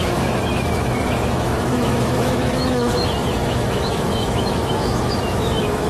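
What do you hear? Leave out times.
Honey bees buzzing on and around an open brood frame: a steady hum.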